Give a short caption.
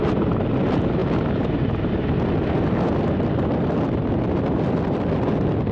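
AgustaWestland AW101 helicopter flying overhead.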